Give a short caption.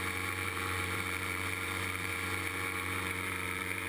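Paramotor engine and propeller running steadily at cruise power in flight, heard up close from the pilot's harness, with an unchanging pitch.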